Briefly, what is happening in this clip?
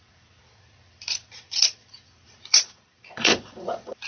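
Scissors snipping through fabric ribbon.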